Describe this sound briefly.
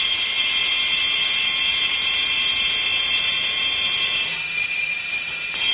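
Mill-drill with an insert end mill cutting a flat into a 4140 steel bar: a steady high-pitched whine made of several ringing tones.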